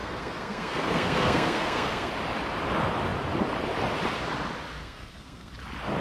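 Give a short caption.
Sea waves washing onto a beach.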